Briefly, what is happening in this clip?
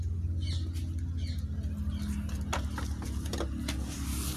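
Honeybee colony humming steadily from an opened wooden hive box, its frames covered in bees.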